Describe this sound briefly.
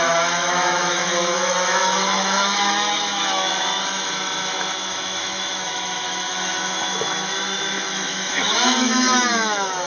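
F450 quadcopter's four electric motors and propellers whining steadily in flight, the pitch wavering as the throttle changes.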